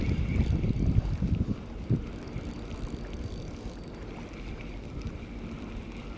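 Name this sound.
wind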